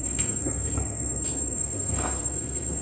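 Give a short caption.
Soft shifting sounds of a patient being positioned on a padded treatment table.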